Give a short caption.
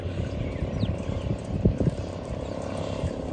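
Wind on the microphone over a small boat on open water, with irregular short knocks and a faint steady hum underneath.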